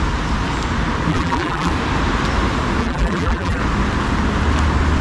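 Steady outdoor background rumble of a residential street, heaviest in the low end, with a few faint ticks.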